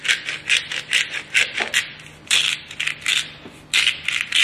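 Black pepper grinder twisted by hand over the pot, crunching peppercorns in quick short strokes, about three or four a second, with two brief pauses.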